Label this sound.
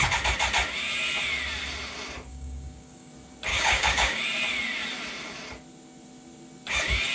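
motorcycle starter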